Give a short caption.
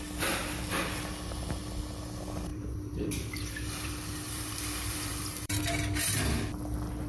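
A metal ladle stirring and scraping in a stainless steel pot, with sharp clanks of metal on the pot.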